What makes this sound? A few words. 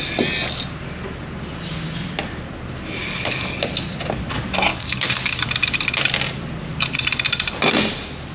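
electric screwdriver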